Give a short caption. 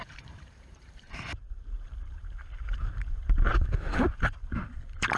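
Water splashing and gurgling against a boat's side as a hooked fish is brought up at the surface, with repeated sharp knocks. The sound breaks off abruptly a few times.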